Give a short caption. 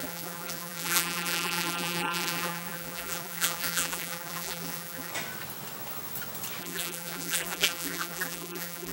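A Shetland sheepdog eating up crumbs of raw cauliflower, faintly: scattered soft crunches and clicks.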